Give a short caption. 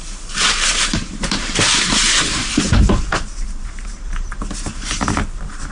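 Handheld hairdryer blowing hot air onto plastic caravan window trim to soften it: a loud, steady rush of air with a thin high whine.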